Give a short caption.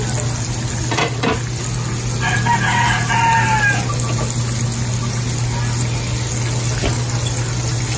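Flour-coated sardines frying in hot oil in a pan, a steady sizzle over a low hum, with a few sharp knocks and clatters.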